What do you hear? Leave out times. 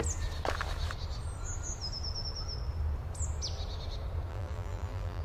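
Forest ambience with songbirds chirping and calling over a low steady background.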